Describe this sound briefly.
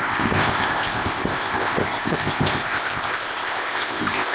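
Fast-flowing creek water rushing over a riffle close by: a steady wash broken by many small irregular splashes and gurgles.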